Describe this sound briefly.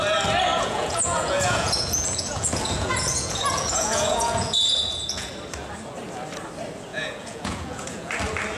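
Basketball being dribbled on a wooden gym floor, with players calling out in the echoing hall.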